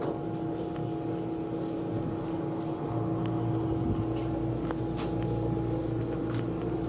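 Otis Series 1 hydraulic elevator running during a ride, heard from inside the car: a steady machine hum, with a deeper rumble joining about four seconds in.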